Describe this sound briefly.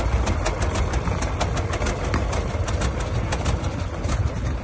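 Vintage Hart-Parr tractor engine running, its exhaust a steady train of popping beats over a low rumble.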